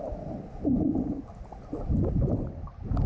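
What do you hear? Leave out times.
Water sloshing and gurgling against an action camera's waterproof housing as it moves underwater and breaks the surface.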